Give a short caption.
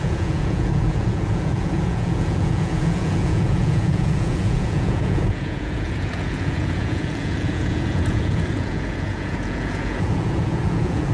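Steady low rumble of engine and tyre noise from a car driving on a wet, snowy road, heard from inside the cabin.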